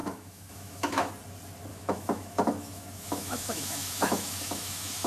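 A spatula stirring and tossing chickpeas in a kadai, giving a run of short scraping knocks against the pan over a frying sizzle. The sizzle grows louder and stays up from about three seconds in.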